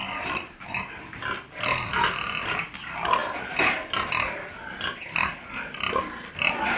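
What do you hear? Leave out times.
Many pigs in metal stall crates grunting and squealing loudly and continuously, with scattered sharp knocks.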